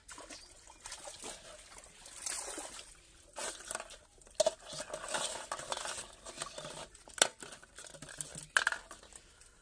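Plastic bottles and caught catfish knocking and clattering in an aluminium basin, with water sloshing and splashing around it. Two sharp knocks stand out in the second half.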